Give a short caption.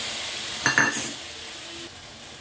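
Drumstick (moringa) pods and potato pieces sizzling in a frying pan.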